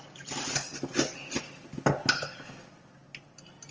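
A cardboard box being cut open with a small blade: a string of short scrapes and clicks, thinning out near the end.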